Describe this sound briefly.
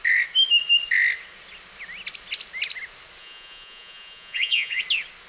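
Brown thrasher singing.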